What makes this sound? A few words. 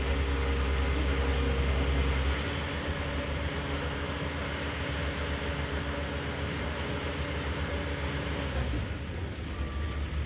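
boat lift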